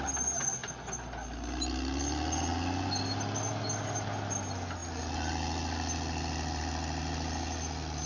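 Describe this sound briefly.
Caterpillar D6R crawler bulldozer's diesel engine working under load as it pushes brush and trees with its blade, its pitch climbing and dropping back several times. A faint high whine comes and goes over it.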